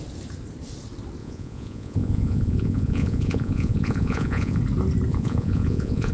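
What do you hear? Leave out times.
Outdoor waterside ambience.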